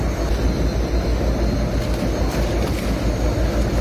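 Fishing boat's engine running steadily under way: a deep, even pulsing drone.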